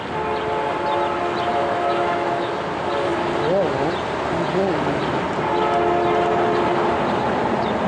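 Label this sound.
train horn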